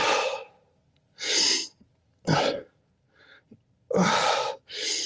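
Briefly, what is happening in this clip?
A man breathing hard through a set of dumbbell hammer curls.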